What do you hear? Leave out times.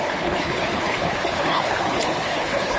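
Shallow rocky stream flowing.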